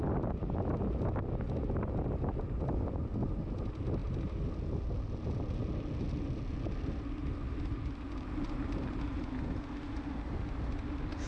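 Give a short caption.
Wind rushing over the microphone of a camera on a moving bicycle, with the bike's tyres rolling over a concrete path; a loud, steady rumble with scattered small ticks.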